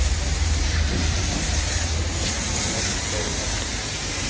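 A wash mitt scrubbing over a foam-covered car body, under a steady hiss and a deep rumble that fades out about one and a half seconds in.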